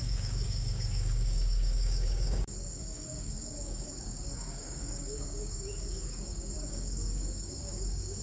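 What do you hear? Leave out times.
Steady high-pitched insect chorus with a fast pulsing trill.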